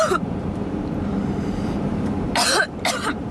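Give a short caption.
A person coughing and clearing their throat in several short bouts, from cigarette smoke filling the car, over the steady drone of the car's interior.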